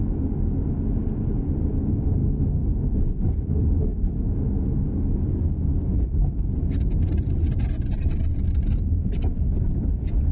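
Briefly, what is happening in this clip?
Steady low rumble of a car's engine and tyres on the road, heard from inside the cabin while driving.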